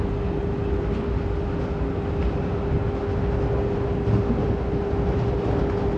Grevenbroich, Germany - Coal train loading from an overhead gantry
These coal trains run on especially built railways that link the Garzweiler brown coal mine to the power stations nearby. It's an impressively integrated system in a relatively small region that has been totally directed towards electricity production under the control of the energy giant RWE AG.
1 November 2012